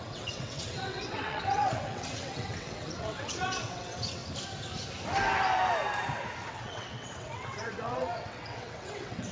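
Basketball game play on a hardwood gym court: balls bouncing, sneakers squeaking, and players calling out. About five and a half seconds in there is a loud shout as a shot drops through the hoop.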